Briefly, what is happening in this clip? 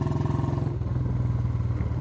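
Royal Enfield Classic 350's single-cylinder engine running steadily as the motorcycle rides along a rough road, heard from the rider's seat.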